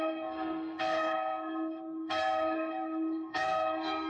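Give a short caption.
Church bells ringing.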